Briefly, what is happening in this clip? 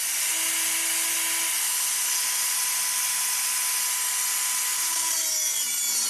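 Angle grinder cutting into metal clamped in a vise, notching a custom motorcycle fork part, its motor whining steadily under load.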